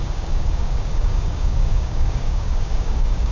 Dorridge, West Midlands, UK - Garden 12
3 minute recording of my back garden recorded on a Yamaha Pocketrak